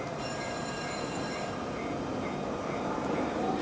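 A stationary JR East E231-series electric commuter train standing at a station platform with its onboard equipment running: a steady hum and hiss, with a set of high, steady whining tones sounding for about a second shortly after the start.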